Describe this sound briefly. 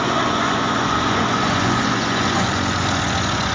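Massey Ferguson 1035 DI tractors' three-cylinder diesel engines running loud and steady under heavy load, pulling against each other on a chain in a tug-of-war.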